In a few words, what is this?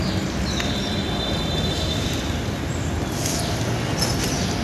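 bird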